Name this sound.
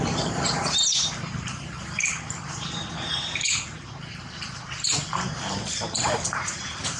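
monkey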